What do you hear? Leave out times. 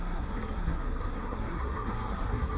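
Onboard sound of a racing kart at speed, its engine running hard over heavy wind rumble on the microphone.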